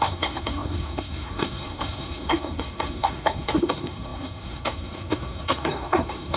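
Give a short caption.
Wooden chopsticks tapping and scraping against a 20 cm DAISO nonstick frying pan as an omelette is pushed and folded into shape. The light clicks come irregularly.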